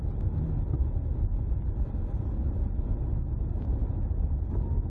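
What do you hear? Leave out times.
Car driving on a wet road, heard from inside the cabin: a steady low rumble of engine and tyres.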